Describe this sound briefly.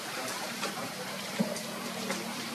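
Outdoor ambience.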